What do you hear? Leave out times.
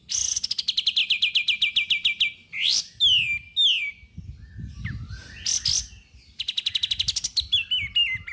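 Streak-eared bulbul (kapas tembak) calling in repeated bouts.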